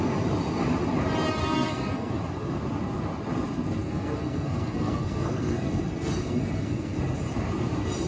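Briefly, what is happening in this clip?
An electric commuter train passing close by over a level crossing.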